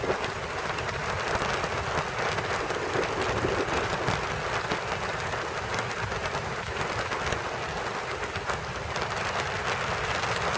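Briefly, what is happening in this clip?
Steady rain falling on rose bushes and leaves, an even hiss of many drops, with a low rumble underneath.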